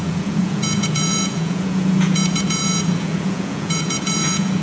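SN76489 sound generator chip on an Arduino soundcard playing square-wave beeps: three short runs of rapid high notes, about a second and a half apart, over a steady low hum.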